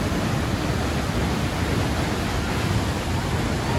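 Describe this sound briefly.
Large waterfall plunging into a narrow rock canyon: a loud, steady rush of falling water.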